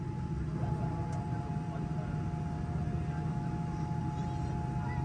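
Cabin noise inside a Boeing 787-10 airliner with its jet engines running: a steady low rumble with a steady high whine, a second, slightly lower whine coming in about half a second in.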